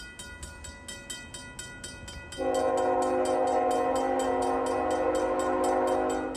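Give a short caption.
Nathan K5HL five-chime horn on a CN GE ET44AC freight locomotive sounding for a level crossing: a long blast, a short one.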